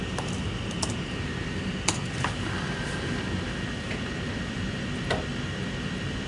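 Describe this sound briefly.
Scattered keystrokes and clicks on a laptop keyboard, typing a web search, over a steady low room hum.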